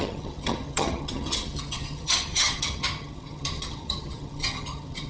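Metal mounting-bracket parts clinking and knocking against each other and on a wooden bench as they are picked up and handled. The clicks and clacks come irregularly, the loudest right at the start.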